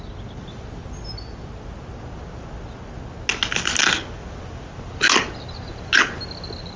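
Crunching bites into a stick of raw celery: a quick run of crackling snaps about three and a half seconds in, then single crunchy bites roughly once a second.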